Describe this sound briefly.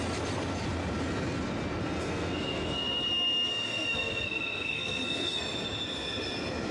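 Double-stack intermodal container train rolling past, a steady rumble and clatter of steel wheels on rail.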